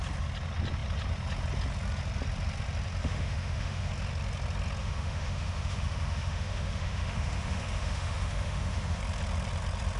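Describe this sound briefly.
A Farmall tractor's engine running steadily while it is hitched to a tractor-pull sled.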